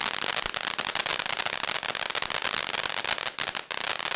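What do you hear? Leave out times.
Liuhua LH1-1-5 firework fountain spraying sparks with a steady hiss.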